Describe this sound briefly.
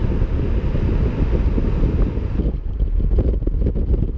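A car driving, heard as deep road rumble with wind buffeting the microphone. The noise changes abruptly several times.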